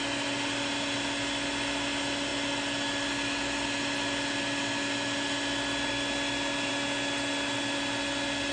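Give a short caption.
Vacuum cleaner running with a steady hum, its hose nozzle sucking dust and lint out of a sewing machine's bobbin and feed-dog area.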